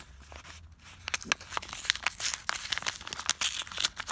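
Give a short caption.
A paper mailing envelope being torn open by hand.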